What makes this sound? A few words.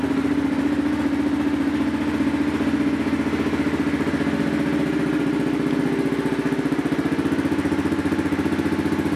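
motorcycle engine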